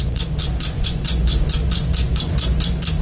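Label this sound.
clock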